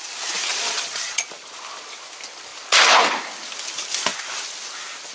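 Rustling and handling noise in reeds and an inflatable boat, with two sharp clicks and one loud, noisy burst lasting under half a second about three seconds in.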